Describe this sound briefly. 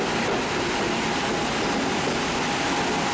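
EP09 electric locomotive hauling its train slowly into the platform: a steady, even rumbling noise.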